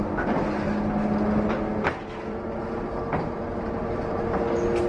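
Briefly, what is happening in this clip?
Onboard a Translohr STE4 rubber-tyred tram: the electric traction whine rises slowly in pitch as the tram gathers speed, with knocks and rattles from the body.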